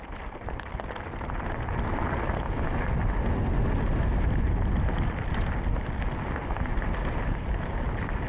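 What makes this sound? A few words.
mountain bike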